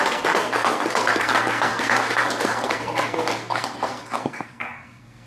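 Small audience applauding with hand claps, thinning out and stopping about four seconds in.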